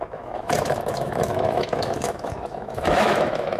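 Engine coolant pouring from the radiator drain and splashing into a plastic drain bucket, starting about a second in, with a louder gush about three seconds in.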